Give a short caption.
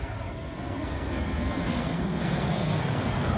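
Boeing 737 jet airliner on its landing approach passing low overhead.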